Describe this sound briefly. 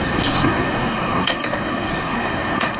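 Kitchen utensils and dishes clinking.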